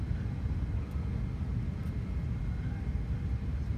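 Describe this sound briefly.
Cabin noise inside a McDonnell Douglas MD-88 airliner on final approach: a steady low rumble of its two tail-mounted Pratt & Whitney JT8D turbofans and the airflow past the fuselage.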